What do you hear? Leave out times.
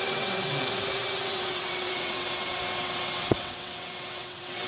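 Vacuum cleaner (hoover) running steadily, its hose sucking with a constant hum and a high hiss.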